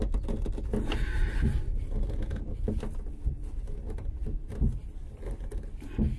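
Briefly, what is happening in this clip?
A hand working an oil filter loose on a Yamaha 1.8L four-stroke engine: scattered clicks, taps and knocks of fingers and the filter against the engine.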